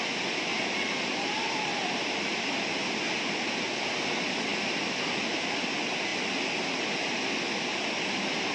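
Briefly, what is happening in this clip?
Rushing river rapids pouring over rocks: a steady, unbroken roar of water.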